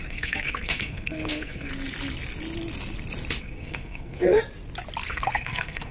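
Rice being washed by hand in a steel pot: water sloshing and swishing as the grains are rubbed, and the rinse water poured off and trickling out. A few sharp clicks, the loudest a pair about half a second in.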